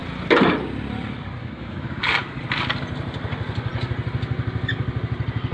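An engine idling with an even pulsing beat, about eight beats a second, growing louder after about four seconds. A sudden loud noise comes about half a second in, and two short knocks a little after two seconds.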